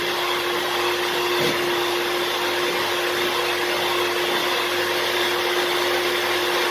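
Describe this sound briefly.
Electric hand mixer running steadily, its beaters whipping cream for a cream-cheese filling in a stainless steel bowl.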